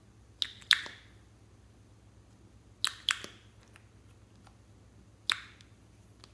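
Sharp plastic clicks from a small lip-tint tube and its applicator cap being handled, in pairs about a second and three seconds in, then once more near the end.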